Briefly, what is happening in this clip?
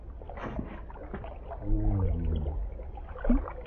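Small waves lapping faintly against a rocky lake shore over a steady low wind rumble, with scattered light clicks and taps.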